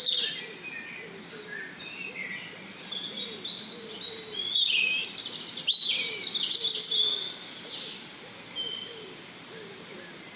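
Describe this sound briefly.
Songbirds singing.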